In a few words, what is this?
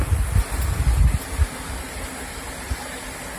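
footsteps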